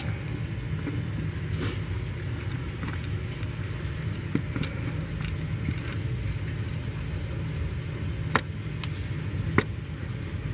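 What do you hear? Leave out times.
Metal battery clips being handled and fitted onto a car battery terminal: a few short sharp clicks and knocks.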